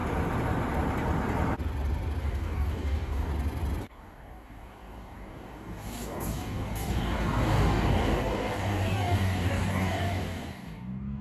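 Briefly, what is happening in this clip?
Class 66 diesel freight locomotive running loud as it hauls container wagons past, with a deep engine note and heavy rumble.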